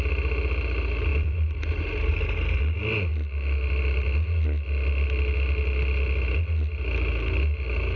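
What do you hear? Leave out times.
YCF 125cc four-stroke single-cylinder pit bike engine running at low road speed, heard from on the bike.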